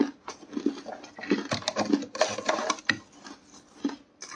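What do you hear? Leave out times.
Hard ice crunched between the teeth in big bites.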